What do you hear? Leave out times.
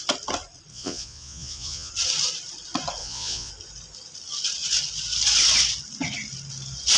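Water splashing in a plastic tub in irregular bursts as live Asian swamp eels are grabbed by hand and lifted out.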